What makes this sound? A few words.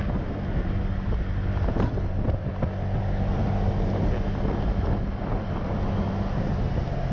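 motorcycle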